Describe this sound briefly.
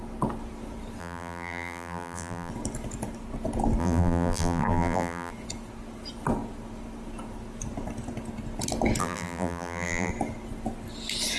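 Scattered single clicks of a computer mouse.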